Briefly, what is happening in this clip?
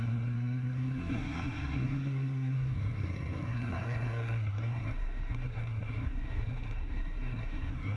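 Sport motorcycle heard from its own onboard camera at speed: a steady, loud rush of wind and engine.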